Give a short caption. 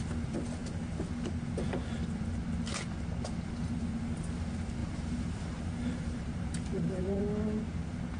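Steady low hum of a quiet surveillance-room recording.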